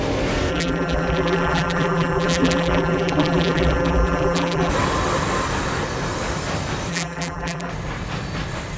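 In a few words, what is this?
steam locomotive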